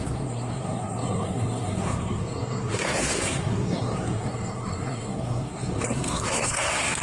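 Hands splashing in shallow ditch water, with one louder splash about three seconds in. Near the end, a run of rustling and knocks from grass and vegetation being pushed through.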